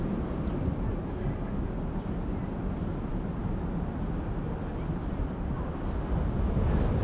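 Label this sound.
car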